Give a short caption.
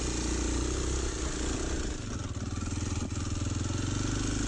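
Kawasaki KLX230's single-cylinder four-stroke engine running while the bike is ridden on a dirt track, its revs rising and falling with the throttle, over a steady rush of wind noise on the microphone.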